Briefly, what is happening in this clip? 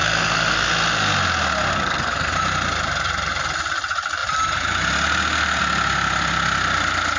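New Holland 3600-2 tractor's diesel engine running under load while it pulls a loaded trailer.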